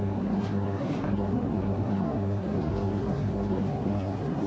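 Steady low room hum, with a few faint scattered ticks.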